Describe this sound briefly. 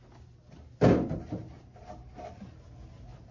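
Scattered knocks and clatters from inside an emptied refrigerator as its shelves and bins are handled and wiped, coming in busy bursts with quieter stretches between.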